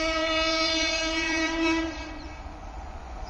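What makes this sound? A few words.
passenger train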